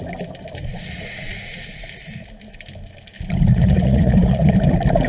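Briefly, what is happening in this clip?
Scuba diver breathing through a regulator, heard underwater.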